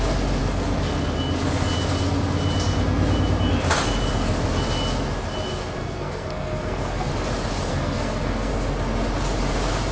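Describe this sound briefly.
City bus heard from inside the cabin.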